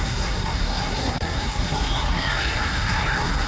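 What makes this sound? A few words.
birds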